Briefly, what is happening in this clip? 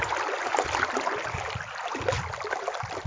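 Water splashing and trickling as a wet fishing net is hauled by hand up out of the water over the side of a small boat, with small irregular knocks and drips.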